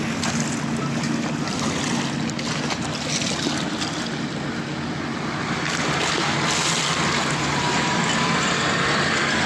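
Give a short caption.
Outdoor lakeshore ambience.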